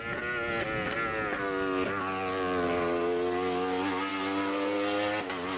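Wolf Thunder sports-prototype race car running hard at high revs, its engine note held high. The pitch drops briefly at gear changes, about half a second, one and a half and five seconds in.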